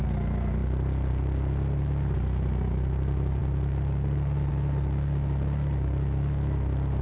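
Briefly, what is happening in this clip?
CF Moto side-by-side's engine running steadily while driving, a constant low drone.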